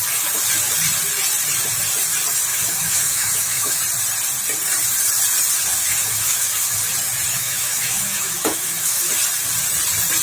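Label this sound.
frying food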